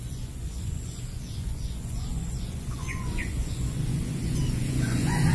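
A rooster crowing about five seconds in, a held two-part call, after a few short chirps. Under it a low rumble grows louder toward the end.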